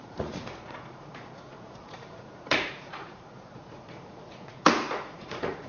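Plastic tabs snapping and plastic trim knocking as the front bumper's fake air-duct cover on a Toyota Sienna is worked loose: a few sharp snaps, the loudest about four and a half seconds in.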